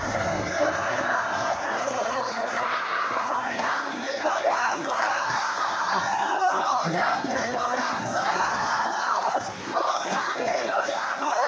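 A group of young scouts shouting a yel-yel (a Pramuka group cheer) together, many loud voices at once, with a brief break about nine and a half seconds in.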